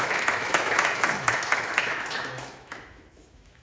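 Audience applauding, a burst of clapping that dies away about three seconds in.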